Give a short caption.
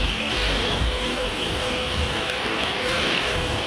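Irrigation rain gun spraying a high-pressure water jet: a steady rushing hiss, with a faint steady tone underneath.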